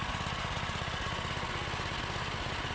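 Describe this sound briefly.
Small single-cylinder engine of a vintage walking tractor running steadily, with a fast even firing pulse.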